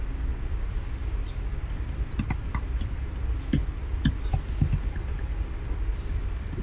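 A handful of scattered computer mouse clicks, the sharpest about three and a half seconds in, over a faint low hum.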